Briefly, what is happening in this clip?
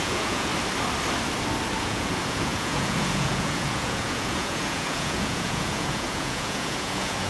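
Water-fountain jets spraying and splashing: a steady, even hiss with no breaks.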